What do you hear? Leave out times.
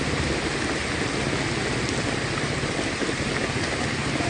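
Heavy rain falling steadily on floodwater and foliage.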